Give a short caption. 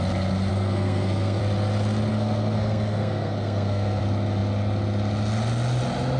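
Mid-1980s Fiat DT tractor's diesel engine, with a loud exhaust note, working while plowing snow.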